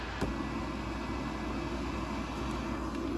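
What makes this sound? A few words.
fume extractor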